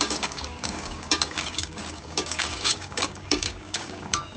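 A ladle stirring clams in a boiling metal pot: shells clink against each other and the pot in quick, irregular clicks.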